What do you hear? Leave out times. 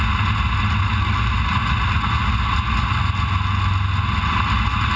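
B-Mod dirt-track race cars idling in the pit line.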